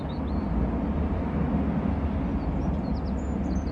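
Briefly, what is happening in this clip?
Small birds chirping.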